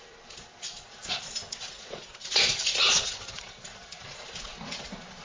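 A small dog scampering and jumping on a tile floor, its claws clicking and scrabbling, with two sharp knocks about two and a half and three seconds in.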